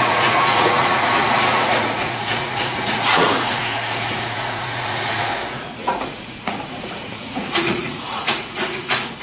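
Espresso machine running with a steady hum and hiss that swells briefly about three seconds in and stops about five seconds in. It is followed by scattered clinks and knocks of cups and metal pitchers on the counter.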